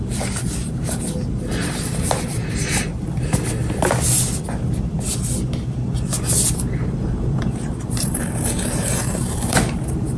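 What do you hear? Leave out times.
Paper and cardboard packaging of an Apple Watch Series 7 box being opened by hand.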